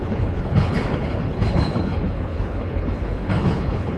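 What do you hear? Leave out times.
Freight train's diesel locomotives running past with a heavy low engine rumble.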